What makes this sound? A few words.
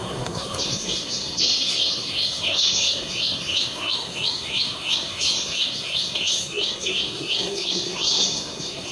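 insects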